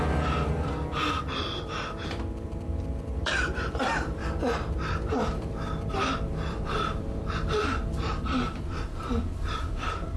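A young man panting hard after being startled awake: quick, heavy breaths, with several sharp gasps about three and a half to five and a half seconds in, over a low steady drone.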